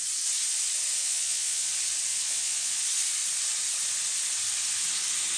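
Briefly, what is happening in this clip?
Pieces of fish shallow-frying in hot mustard oil in a nonstick frying pan: a steady sizzling hiss as the pieces are laid in one by one.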